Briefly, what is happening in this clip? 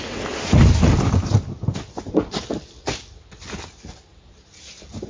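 Wind buffeting the microphone.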